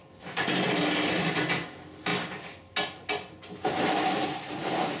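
DeWalt circular saw running and cutting through vinyl siding on a track saw table, in two stretches, with a few sharp clicks and knocks between them about halfway through.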